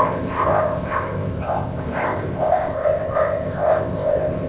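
Dogs whining and yipping, a string of drawn-out, high cries that overlap one another.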